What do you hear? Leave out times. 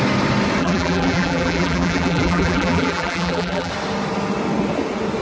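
John Deere R4038 self-propelled sprayer's diesel engine running steadily as the machine drives and sprays.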